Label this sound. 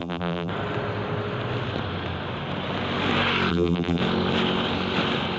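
motorcycle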